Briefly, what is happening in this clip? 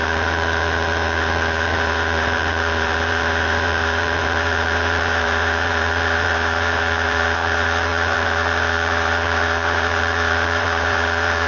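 Single-engine piston airplane's engine and propeller running steadily in flight, heard from inside the cockpit.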